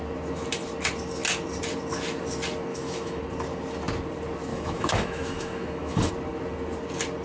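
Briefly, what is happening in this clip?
Hand pepper mill grinding peppercorns: an irregular run of dry crackling clicks in spurts, over a steady faint hum.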